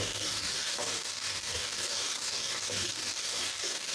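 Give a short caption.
Chopped okra and onions sizzling steadily as they fry in oil in an aluminium pot, while a wooden spatula stirs them and now and then knocks against the pot.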